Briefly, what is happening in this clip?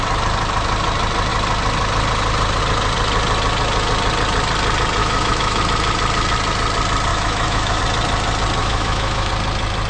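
Toyota MR2 Roadster's 1.8-litre VVT-i four-cylinder engine idling steadily.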